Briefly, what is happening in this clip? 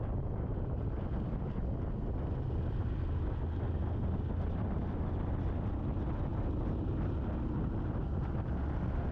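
A vehicle running steadily along a road, with wind noise on the microphone.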